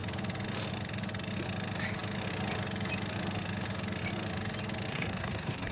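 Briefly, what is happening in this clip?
A yacht's inboard diesel engine running steadily, with the rapid clicking of a deck winch being cranked to hoist the mainsail.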